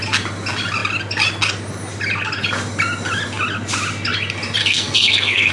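Budgerigars chirping and chattering in a breeding cage, faint, with a run of many short chirps and a louder burst of chatter near the end.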